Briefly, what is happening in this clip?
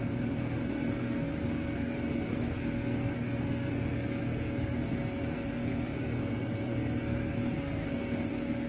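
A machine running with a steady hum made of several held tones, low and high.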